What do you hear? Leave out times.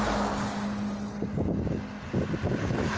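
Oncoming motor vehicles passing a moving bicycle.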